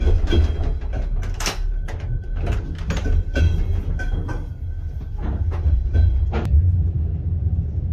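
Steady low rumble of a moving passenger train carriage, with a run of clicks and knocks as the toilet cubicle's door is opened; the knocking stops about six and a half seconds in and the rumble carries on.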